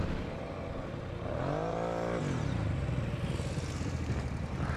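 ATV engine running steadily as the quad rides over a snowy track, revving up and back down once about two seconds in.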